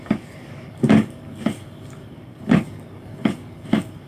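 Eating sounds from a person eating rice and curry by hand: a series of short, sharp wet smacks and clicks, about seven spread unevenly over four seconds.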